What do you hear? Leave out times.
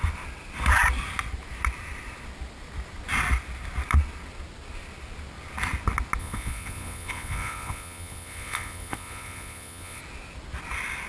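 Snowboard sliding and carving over snow: a rough scraping hiss that swells and fades with each turn, broken by sharp knocks.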